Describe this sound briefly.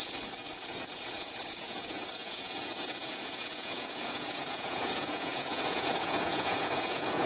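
Vertical milling machine's end mill cutting a 3 mm deep slot in a 4140 steel cutter body under flood coolant, with a steady high-pitched whine.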